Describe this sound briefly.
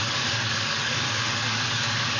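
A steady low hum with an even hiss underneath, unchanging throughout; no distinct knife or cutting sounds stand out.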